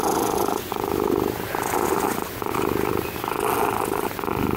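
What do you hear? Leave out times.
A domestic cat purring quietly close up.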